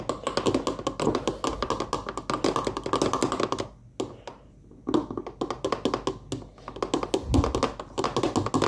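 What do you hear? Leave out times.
Small metal fork whisking pancake batter in a cup.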